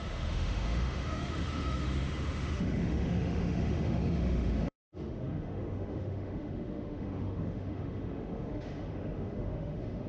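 Steady whine of a parked airliner on the apron, several level tones over a low rumble. About four and a half seconds in it cuts off abruptly, and an even, duller noise with a low hum from a large terminal hall follows.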